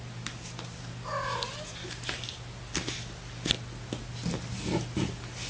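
A young kitten, about four weeks old, gives one short mew about a second in. A few soft clicks follow.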